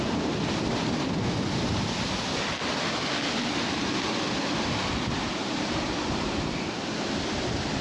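Steady rushing noise of wind on the microphone, with heavier low rumbling gusts in the first two seconds.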